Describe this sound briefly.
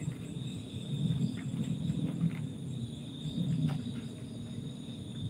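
Crickets and other night insects chirring steadily, a constant high trill, with a faint low rumble underneath.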